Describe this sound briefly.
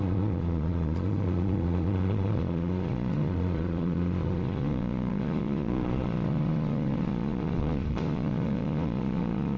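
Twin-turbo 427 cubic-inch LS V8 making a dyno pull, very loud inside the cab: the engine holds at lower revs.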